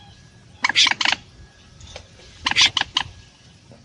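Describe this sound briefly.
Bird-lure recording of mixed mandar (moorhen) and berkik (snipe) calls.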